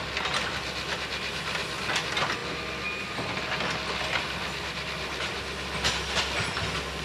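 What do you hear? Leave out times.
Excavator's diesel engine running steadily under work, with scattered knocks and cracks from the bucket and arm.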